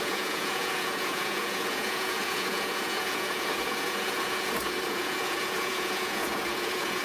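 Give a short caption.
Electric stand mixer running at a steady speed, its beater whipping butter for buttercream; an even motor hum with a steady whine.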